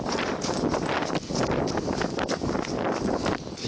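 Footsteps crunching on a shingle beach: a dense, irregular run of pebble crunches, with wind buffeting the microphone.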